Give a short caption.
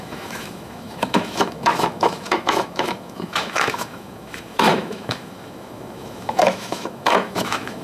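Irregular sharp clicks, taps and knocks of hands working on a push mower's engine: the oil dipstick being handled and fitted back into its filler tube, and the plastic engine cover being pressed.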